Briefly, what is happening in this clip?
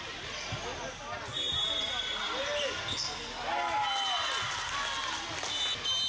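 Volleyball being played in a large gym: overlapping voices of players and spectators, three sharp slaps of the ball being hit, and a few short high squeaks.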